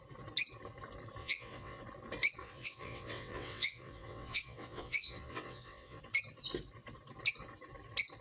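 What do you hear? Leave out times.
A small bird chirping over and over.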